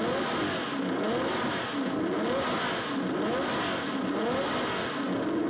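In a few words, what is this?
race car engine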